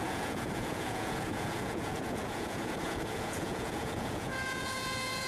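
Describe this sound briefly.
Train running with a steady rumble and rattle on the track, as heard from on board.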